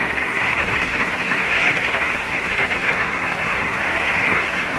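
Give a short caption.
Go-kart driven at speed, heard from an onboard camera: a steady rushing noise with a faint whine that rises and falls with speed.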